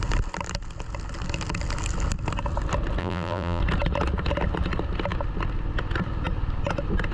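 Motorcycle riding through heavy rain, heard through a GoPro's protective case: a muffled low rumble of engine and wind with raindrops ticking on the case in many sharp clicks.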